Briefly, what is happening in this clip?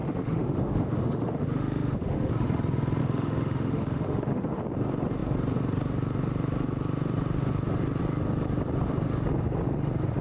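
Motorcycle engine running steadily while riding at a moderate, even pace, heard from the bike itself.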